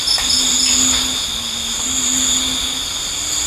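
Insects, crickets or similar, chirping in a steady high-pitched chorus, part of it pulsing about four times a second, with a faint low tone coming and going underneath.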